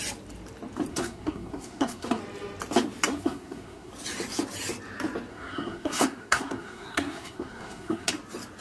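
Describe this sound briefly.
Stainless steel ladle stirring thick vegetable kurma in a kadai, scraping through the curry with many irregular clinks and knocks against the pan.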